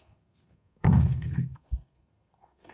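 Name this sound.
crumbling food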